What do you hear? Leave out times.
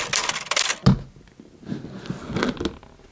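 Sharp mechanical clicks and clacks of a vintage film projector and its case being handled.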